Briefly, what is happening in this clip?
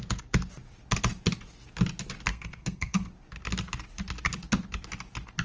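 Typing on a computer keyboard: quick, irregular keystroke clicks in short runs with brief pauses between them.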